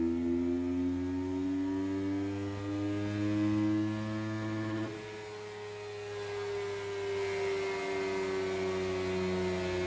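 Yamaha R3's parallel-twin engine running hard on a motorcycle dynamometer during a power run, its pitch climbing steadily for about five seconds, then changing abruptly and easing slowly down.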